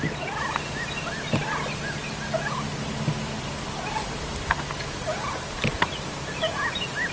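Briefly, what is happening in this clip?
Wild turkeys in a flock calling: many short notes scattered throughout.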